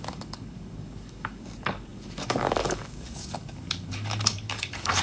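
Pages of a picture book being handled and turned: faint, intermittent paper rustling and light taps, with a longer rustle about two seconds in.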